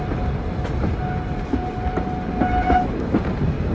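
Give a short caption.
A passenger train's carriages running over the track, heard from aboard.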